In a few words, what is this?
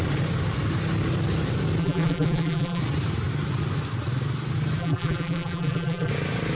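vehicle engine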